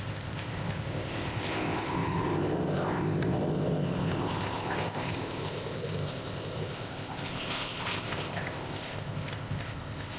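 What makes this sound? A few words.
engine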